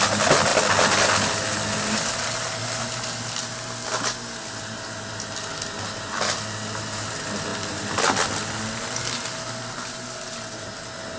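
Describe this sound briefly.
Shark upright vacuum cleaner starting up.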